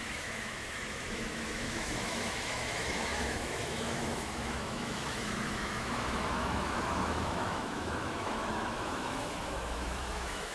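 Street traffic on a rain-wet avenue: a steady hiss of tyres on the wet road over a low rumble of engines.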